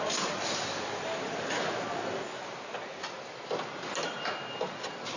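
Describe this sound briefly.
Steady car-assembly-hall background noise with a scatter of sharp clicks.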